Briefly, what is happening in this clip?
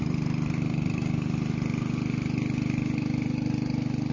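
Small engine running steadily at one constant speed, most likely the motor of a water pump draining the ditch through a blue hose.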